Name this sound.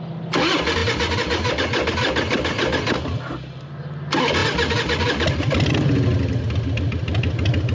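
motorcycle engine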